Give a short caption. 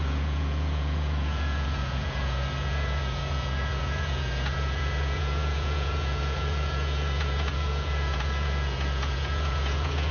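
Kubota BX subcompact tractor's three-cylinder diesel running steadily under load while the front loader pries a stump out with a stump bucket.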